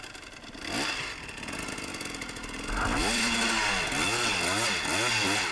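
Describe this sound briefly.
Husaberg TE 300 two-stroke dirt bike engine running at low revs with a few short throttle blips.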